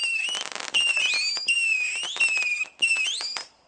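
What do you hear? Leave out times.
Crilly's Dazzling Darts firework shooting a rapid stream of whistling darts: many short, wavering whistles overlap one after another, mixed with sharp pops.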